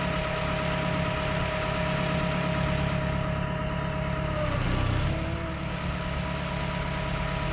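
Gehl V400 skid steer's diesel engine running steadily at idle, with a steady whine on top and a brief change in pitch about four and a half seconds in.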